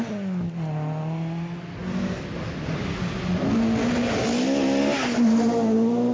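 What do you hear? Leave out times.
Ford Escort rally cars driven flat out on a loose gravel stage, engines revving hard and rising and falling in pitch through repeated gear changes and lifts, over tyre and surface noise.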